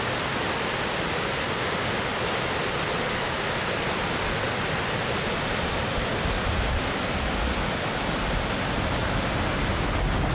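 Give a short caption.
A low rumble that slowly grows louder.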